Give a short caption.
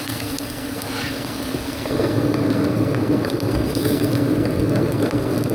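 Food sizzling in a pan on a camp stove, with scattered sharp clicks and knocks of a utensil against the pan.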